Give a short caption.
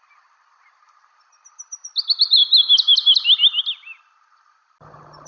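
Willow warbler singing.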